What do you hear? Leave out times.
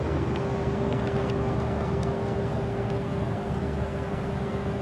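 A vehicle's engine running steadily: an even, unbroken noise with a low hum and one constant mid-pitched tone.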